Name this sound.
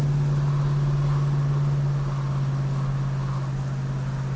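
car engine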